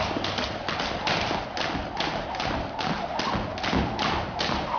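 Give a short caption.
Jump ropes slapping a wooden gym floor in fast, steady skipping, with feet landing in time.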